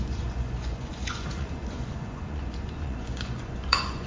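People chewing food close to the microphone over a steady low hum, with a short clink of a metal spoon against a ceramic soup bowl about four seconds in.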